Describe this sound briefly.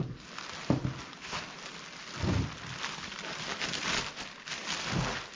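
Clear plastic bag around a new seat crinkling and rustling as the seat is handled, with a few dull knocks of the seat against the workbench.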